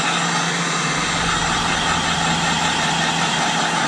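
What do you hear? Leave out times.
Handheld heat gun running steadily, its fan blowing hot air.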